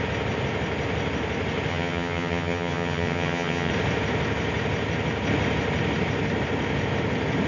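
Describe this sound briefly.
Diesel-electric locomotive running light.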